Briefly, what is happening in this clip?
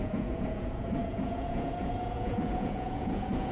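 Keisei electric commuter train pulling out and accelerating past.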